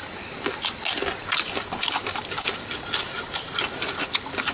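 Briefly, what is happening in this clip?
Steady high-pitched drone of forest insects, one unbroken tone, with many short sharp clicks and taps scattered through it.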